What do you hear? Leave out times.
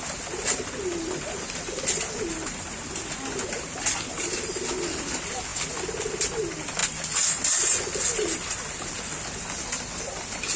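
Puppies eating from a steel bowl.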